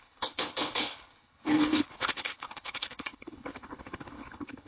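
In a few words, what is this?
metal lathe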